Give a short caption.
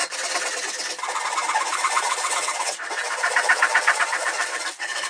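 A thin flush-cut hand saw rasps through wooden dowels, trimming them flush with a pine board in runs of strokes with short pauses.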